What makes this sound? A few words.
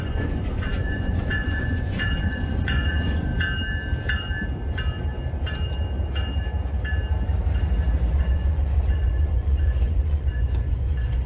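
diesel locomotive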